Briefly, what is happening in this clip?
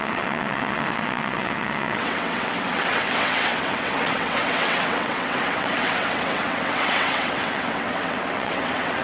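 A boat's engine running steadily underway, with wind on the microphone and water rushing along the hull.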